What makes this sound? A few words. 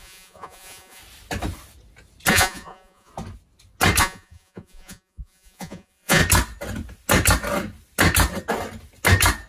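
nail gun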